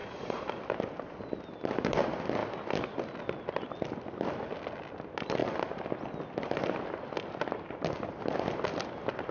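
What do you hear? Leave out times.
Fireworks display: a steady, irregular stream of bangs and crackles, many overlapping.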